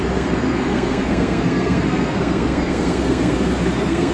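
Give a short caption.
Subway train standing at the platform with its doors open, giving off a steady rumbling hum from its onboard equipment.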